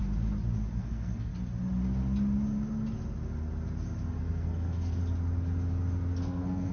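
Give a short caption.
Honda Civic EK4 race car's B16A four-cylinder VTEC engine at speed on a race track, heard from inside the stripped cabin. The engine revs hard, its pitch climbing and dropping back several times as it goes through the gears.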